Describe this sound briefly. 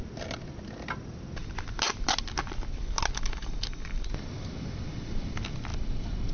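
Food being handled and cooked: a plastic retort pouch crinkles as soup with beef ribs is poured into a metal pan on a portable gas stove, with repeated clicks and clinks of utensils and cookware.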